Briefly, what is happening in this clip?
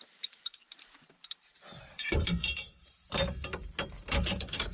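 Metal hand tools clicking and knocking on the fittings of a tractor's injector return hoses as they are seated and tightened. A few scattered clicks come first.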